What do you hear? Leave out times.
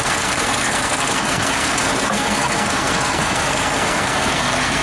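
Dump truck's diesel engine running steadily while the truck's tipper body is raised.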